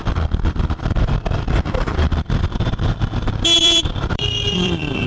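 Motorcycle riding noise in traffic: steady wind rumble on the rider's microphone over the engine. A vehicle horn honks once, briefly, about three and a half seconds in.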